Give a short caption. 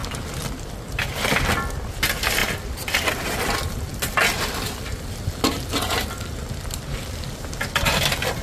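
Irregular scrapes and clinks of utensils against a pan or dish, a few short sharper knocks among them.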